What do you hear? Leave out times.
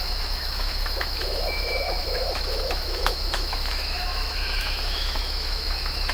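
Tropical rainforest morning ambience: a steady high insect drone over a low steady rumble, with scattered bird calls and occasional sharp drips of rain falling on leaves.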